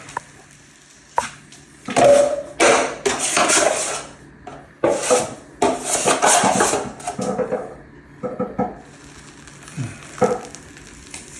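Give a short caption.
Steel drywall knife scraping in repeated bursts of short strokes as it spreads and feathers quick-set (20-minute) joint compound on a ceiling, with quieter pauses between the bursts.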